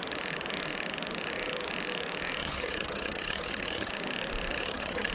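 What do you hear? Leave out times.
Spinning reel being wound in against a taut line.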